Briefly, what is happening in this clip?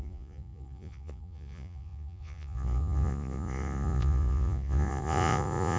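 Subaru Brumby's flat-four engine revving hard in repeated bursts while the ute churns through deep mud, its wheels spinning and throwing mud. The revs climb and fall several times.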